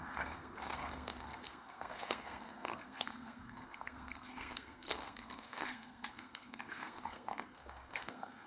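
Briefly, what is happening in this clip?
Pink origami paper being folded and creased by hand: quiet, irregular crinkling with sharp little crackles as the folds are pressed.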